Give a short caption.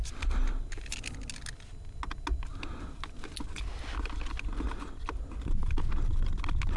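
Irregular small clicks, taps and scrapes as a laptop battery pack is set into an open laptop chassis and its screws are started with a small screwdriver.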